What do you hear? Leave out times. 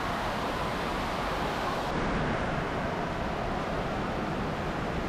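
Steady rush of water pouring and splashing from water-park play structures into the pool.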